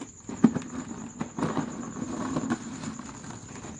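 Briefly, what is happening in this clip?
Ceramic aquarium filter media, small bio-balls and ceramic rings, clattering and rattling against each other as a hand stirs through them in a plastic basket.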